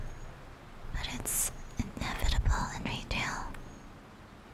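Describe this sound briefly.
A woman whispering in short phrases separated by pauses.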